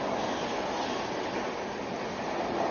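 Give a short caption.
Patna Rajdhani Express LHB coaches passing at speed: a loud, steady rush of wheel and running noise.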